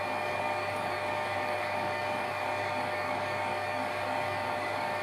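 Kenwood stand mixer running steadily at speed, its whisk beating an egg-and-sugar cake batter in a steel bowl: an even motor whir with a steady whine.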